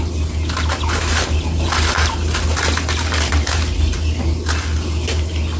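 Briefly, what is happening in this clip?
White button quails scratching and pecking in loose husk bedding.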